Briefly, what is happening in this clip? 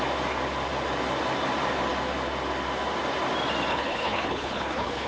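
JR KiHa 40-series diesel railcar idling at a station platform.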